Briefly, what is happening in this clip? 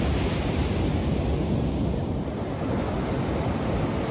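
Ocean surf washing onto a beach.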